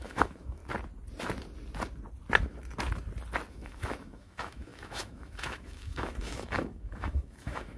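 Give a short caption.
Footsteps of a person walking at a steady pace on a dirt and gravel forest trail, each step a short crunch.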